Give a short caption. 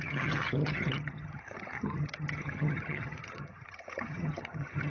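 Muffled water noise heard through a camera held underwater by a swimmer: water churning and gurgling with bubbles, rising in irregular surges.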